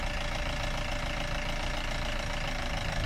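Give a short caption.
A vehicle engine running steadily at idle.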